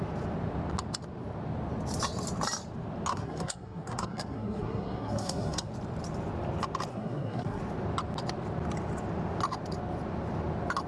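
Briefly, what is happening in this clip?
Light metal clinks and scrapes as a chrome hubcap is fitted over a semi truck's wheel hub and lug nuts, scattered over a steady low hum of shop noise.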